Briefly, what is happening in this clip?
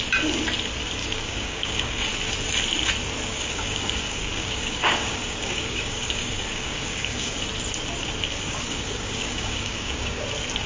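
Squid and prawns sizzling faintly in oil in a cast-iron pan, with a few light clicks of metal tongs against the pan as the pieces are lifted out.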